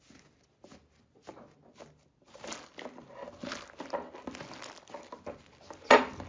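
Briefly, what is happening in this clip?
Hands squishing, poking and stretching slime, making a dense run of small sticky clicks and crackles.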